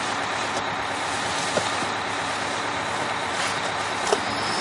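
Steady noise of a moving city bus heard from inside the passenger cabin, with two faint knocks.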